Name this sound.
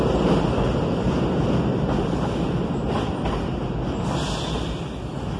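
subway train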